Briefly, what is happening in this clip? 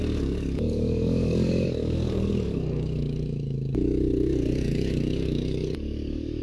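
Quad bike engine running and revving hard over dirt, its pitch rising and falling.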